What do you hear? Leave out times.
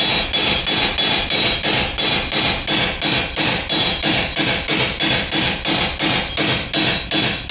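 A hammer striking a wrench on a metal lathe's cross slide, to drive a stuck fastener loose.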